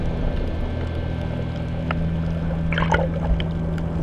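Muffled underwater water noise from a camera held below the surface, with short bubbling, crackling bursts about two and a half seconds in and again near the end.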